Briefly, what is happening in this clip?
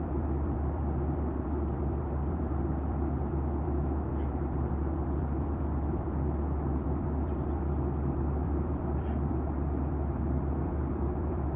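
Boeing 737-900ER cabin noise in flight: a steady low drone with a hiss of airflow over it, unchanging throughout. Now and then a faint tick sounds through it.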